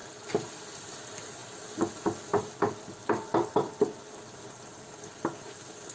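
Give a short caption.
Mushrooms and sofrito frying gently in a pan, stirred with a wooden spoon that knocks against the pan.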